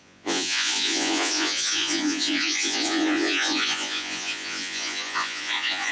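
Milk pouring off a tilted enamel tray into a plastic bucket. This drains the liquid left under the set kaymak. The splashing stream starts about half a second in, is loudest for the next few seconds, then thins toward a trickle.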